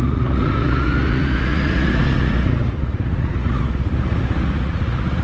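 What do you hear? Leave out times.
Honda CRF300L's single-cylinder four-stroke engine running as the bike pulls away at walking-to-low speed.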